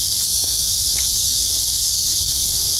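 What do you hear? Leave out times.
A chorus of cicadas buzzing in a steady, dense, high-pitched hiss.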